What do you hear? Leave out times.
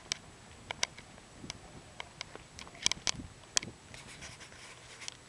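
Footsteps on a concrete sidewalk.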